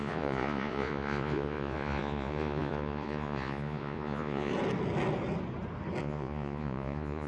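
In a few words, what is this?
jet aircraft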